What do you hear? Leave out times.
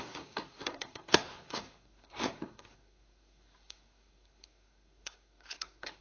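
Plastic clicks, knocks and rattling as the bean hopper and the removable water tank of an AEG built-in coffee machine are handled and slotted back into place.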